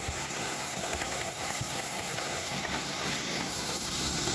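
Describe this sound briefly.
DGM Smartfold 800SL Classic folder-gluer running at production speed, its belts and rollers carrying carton sleeves through: a steady, dense mechanical whir with a faint hiss.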